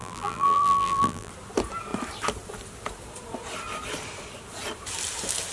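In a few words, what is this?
frying food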